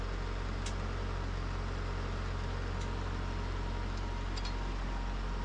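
Heavy truck running with a steady low rumble, and a few faint clicks over it.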